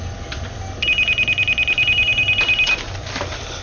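A telephone ringing: one fast-trilling ring about two seconds long, starting about a second in, over a steady low hum, with a few light clicks near its end.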